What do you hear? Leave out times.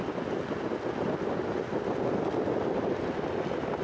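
Steady rush of wind and road noise from a ute driving along, heard from the open back where the dogs ride.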